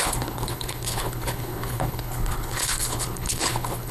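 Foil wrapper of a 2021 Panini Certified Football card pack crinkling as it is torn and peeled open by hand, with a few sharper crackles scattered through.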